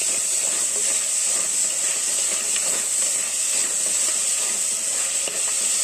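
Sliced onions, green chillies and crushed ginger-garlic sizzling in hot oil in an earthenware pot, stirred with a spatula that scrapes lightly against the pot. The onions are being sautéed until soft.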